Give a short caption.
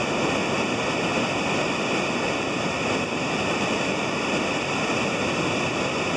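Whitewater pouring over a rocky drop in a river running high, a loud, steady, unbroken rush of churning water.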